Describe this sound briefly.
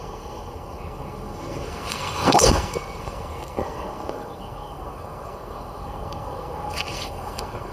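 A fairway wood swung at a golf ball.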